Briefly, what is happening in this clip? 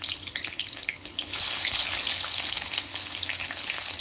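Food sizzling in hot oil in a pan while being stirred, with occasional clicks of the spatula against the pan.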